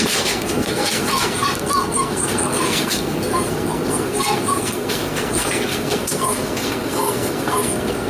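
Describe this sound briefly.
A dog whimpering in short, high squeaks, again and again at an uneven pace, with a few faint clicks between them.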